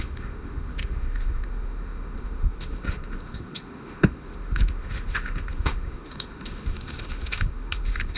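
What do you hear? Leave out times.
Small parts and tools being handled during a graphics card teardown: irregular light clicks and metallic clinks of screws, screwdriver and card parts, over a low steady hum.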